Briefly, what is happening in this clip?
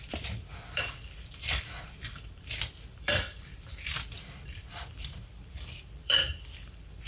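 Metal fork clinking and scraping against a glass bowl as shredded cabbage and carrots soaked in vinegar are tossed, with irregular sharp clinks.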